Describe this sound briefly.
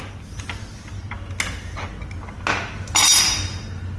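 Adjustable steel wrench working the front axle nuts of a scooter wheel: scattered metal clinks and knocks, with a few longer rattling stretches as the wrench and parts are handled. A steady low hum runs underneath.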